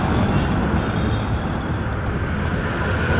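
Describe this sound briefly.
Busy street traffic.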